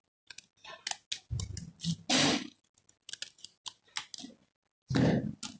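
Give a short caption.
Scissors cutting folded paper: scattered small clicks of the blades and paper handling.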